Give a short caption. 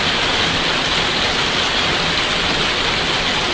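Steady rain falling, an even unbroken hiss of many drops.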